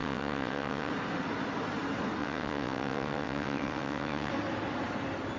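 A Cat 6015B hydraulic mining excavator's diesel engine running steadily: a low, even hum under a constant rush of noise.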